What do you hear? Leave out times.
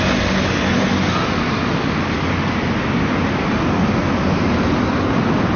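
Street traffic.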